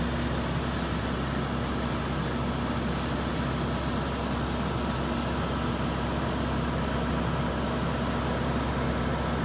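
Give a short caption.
Diesel engine of a fire department aerial ladder truck running steadily with a low hum.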